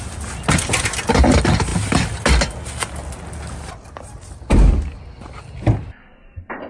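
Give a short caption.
Mountain bike being lifted out of an SUV's cargo area: irregular clanks, knocks and rattles of the frame and wheels.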